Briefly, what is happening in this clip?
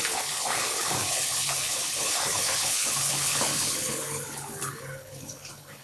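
Bhatura deep-frying in very hot oil in a small iron pan.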